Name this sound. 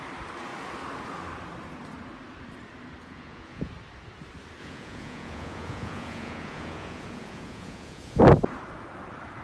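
wind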